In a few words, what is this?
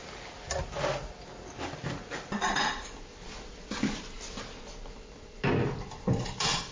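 kettle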